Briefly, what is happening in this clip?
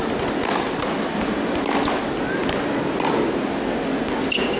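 Tennis rally.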